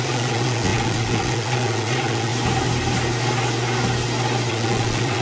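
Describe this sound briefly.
Small electric screw oil press running steadily as it presses cacao nibs: a constant low motor hum with no change in speed or load.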